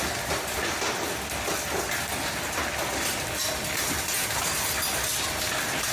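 Severe storm heard from inside a house: a steady roar with frequent, irregular sharp knocks and rattles striking the building.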